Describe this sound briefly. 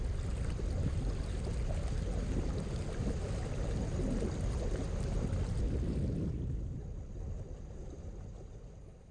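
Narrowboat's diesel engine running steadily while cruising, under-water rush and wind noise.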